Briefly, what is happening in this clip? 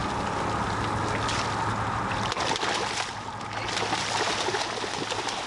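A cownose ray thrashing its wings in shallow water, splashing.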